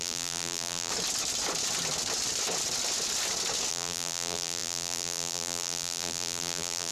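Very heavy thunderstorm rain mixed with hail pounding on a vehicle's roof and windshield, heard from inside the cab. It makes a dense, steady hiss, with scattered sharp ticks from hailstones striking.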